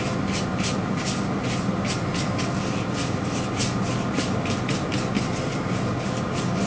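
Paintbrush bristles scrubbing and dabbing acrylic paint onto canvas: a run of faint, quick, scratchy strokes, several a second.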